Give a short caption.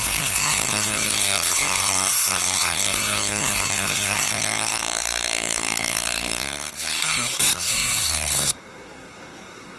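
Galvo laser engraver marking a metal plate: a loud buzzing hum whose pitch steps up and down as the beam scans the hatch lines.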